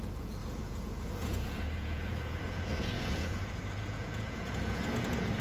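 Bus engine running while the bus is driven, heard from inside the passenger cabin as a steady low drone that grows a little louder about a second in.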